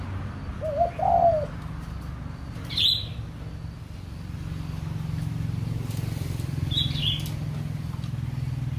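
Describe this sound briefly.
Caged birds calling.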